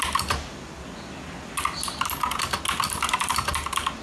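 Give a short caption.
Typing on a Marvo Scorpion KG901 tenkeyless mechanical keyboard with clicky blue switches: fast runs of key clicks broken by short pauses.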